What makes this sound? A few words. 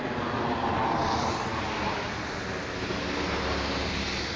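aircraft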